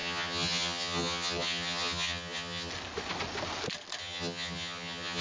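Small waves lapping and splashing against a sailboat's hull in an irregular run of soft splashes, with a sharper knock about four seconds in and another near the end.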